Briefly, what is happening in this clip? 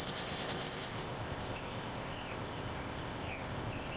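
Chipping sparrow singing.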